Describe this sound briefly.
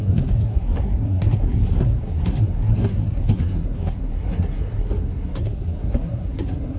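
Steady low rumble of a U-Haul GMC box van driving on a snow-covered road, with engine and tyre noise heard from inside the cab and faint scattered ticks on top.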